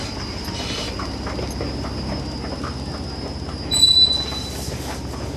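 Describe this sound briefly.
Escalator running with a steady low rumble and faint rattle.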